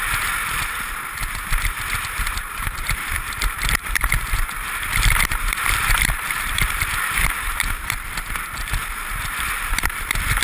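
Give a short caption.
Line powder skis hissing and scraping over snow on a downhill run, with wind rumbling on the camera and frequent sharp knocks from bumps in the snow.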